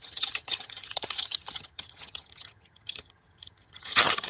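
Foil wrapper of a Pokémon card booster pack crinkling in the hands, with many small crackles, then torn open along its top edge in a louder rip about four seconds in.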